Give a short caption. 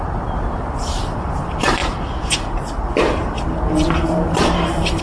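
Tennis rally.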